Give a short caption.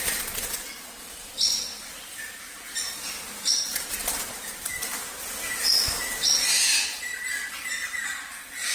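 Birds fluttering and flapping their wings in repeated irregular flurries.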